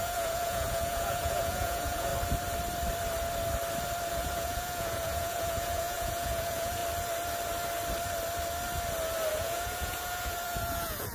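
EGO 56-volt brushless cordless chainsaw cutting through a log with a steady high whine, holding its pitch under load with only a slight dip once or twice. Near the end the whine glides down and fades as the motor winds down off the trigger.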